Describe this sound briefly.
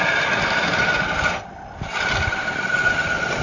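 Turning tool cutting spinning wood on a lathe.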